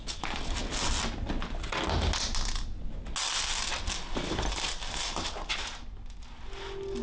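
A handbag being emptied and rummaged through on a floor: rustling and light clattering of small items and the bag's chain strap, in several short bursts.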